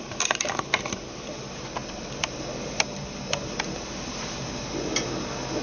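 A quick patter of small clicks and rattles in the first second, then single light clicks about every half second to a second, over a faint steady hum.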